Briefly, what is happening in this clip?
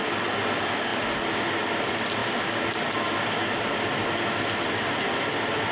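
A Chinese cleaver splitting shell-on prawns lengthwise on a wooden chopping board: short scraping, crackling cuts through the shell and a few knocks of the blade on the board, in several brief clusters. Under it runs a steady mechanical hum.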